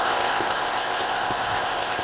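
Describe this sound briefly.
Small high-speed DC motor driving a miniature centrifugal water pump, running with a steady whine, mixed with the hiss and splash of the pumped water jet.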